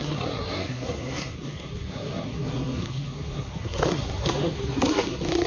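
Several dirt bike engines revving up and down as the bikes ride through loose dirt, with louder bursts of throttle from about three and a half seconds in.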